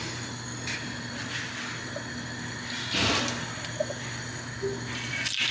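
An egg roll dropped into a pan of hot vegetable oil, giving a brief sharp sizzle just before the end, with soft handling noises before it.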